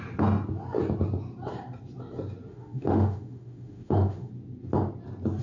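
Hands punching down risen yeast dough in a ceramic bowl, knocking the air out: a series of about eight irregular thumps and knocks, the bowl shifting against the countertop.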